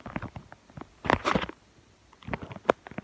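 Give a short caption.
Close handling noise of a phone being moved about against clothing: scattered clicks, knocks and rustles in short bursts, with quiet gaps between.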